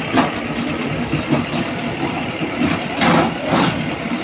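Leaf spring roller machine running as a steel truck spring leaf passes through its geared rollers: a steady mechanical drone with a few sharp metallic clanks, the loudest about three seconds in.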